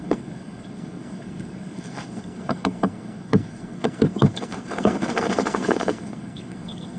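Young chickens dust bathing in dry sand: scattered clicks and scratches of grit, and a rustling spell of flicked sand lasting about a second, about four and a half seconds in. A few faint high cheeps near the end.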